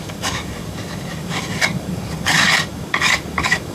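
A handful of short, faint, irregular scrapes of a screwdriver's steel tip on a small piece of wood, scraping off excess glue.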